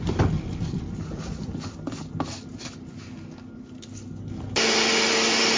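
Plastic clicks and knocks as a small personal blender cup is closed and turned over. About four and a half seconds in, the blender motor starts with a loud, steady whir, grinding rolled oats.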